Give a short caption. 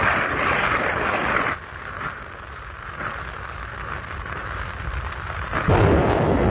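Wind rushing and buffeting on a phone microphone held at the window of a moving car, mixed with road noise.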